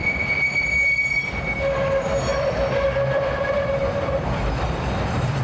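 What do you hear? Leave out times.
Chicago "L" rapid-transit train running on the elevated track, a steady rumble of wheels on rail.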